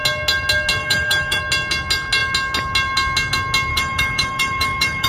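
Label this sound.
crossing bell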